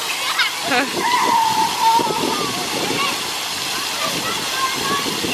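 Ground-level fountain jets spraying and splashing steadily, with children's voices and calls over them, one child's call held long about one and a half seconds in.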